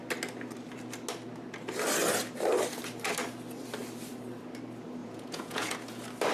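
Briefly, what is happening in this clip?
Sliding paper trimmer cutting a strip off a folded paper envelope.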